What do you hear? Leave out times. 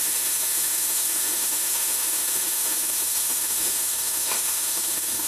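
Olive oil and anchovy oil sizzling steadily in the bottom of a hot stainless steel stockpot.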